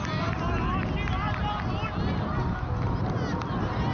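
Players and touchline spectators shouting and calling during a youth football match, many short high calls overlapping, over a steady low rumble.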